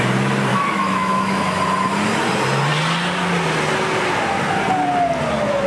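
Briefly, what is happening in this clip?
Nissan Patrol 4x4's engine revving up and down as the vehicle pulls over rough off-road ground, its pitch rising and falling several times.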